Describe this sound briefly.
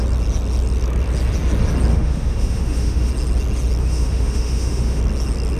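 Steady low outdoor rumble.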